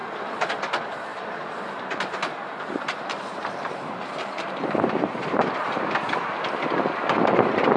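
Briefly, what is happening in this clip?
Ride-on miniature railway train running along its track, heard from an open passenger car: a steady rumble, louder at times, with many sharp clicks.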